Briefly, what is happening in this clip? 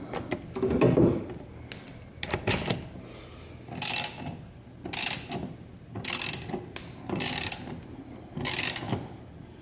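Hand socket ratchet on an extension tightening a fastener in the engine bay.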